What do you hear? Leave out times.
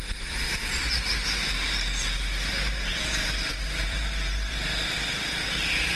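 RiMO indoor racing kart running flat out at race speed, heard from onboard, with a heavy low rumble under a steady mechanical drone. Its pitch rises briefly a few times as it accelerates out of corners.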